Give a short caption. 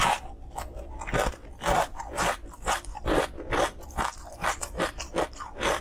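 Ice coated in green powder being bitten and chewed: crisp, crackling crunches that come thick and fast, with almost no pause.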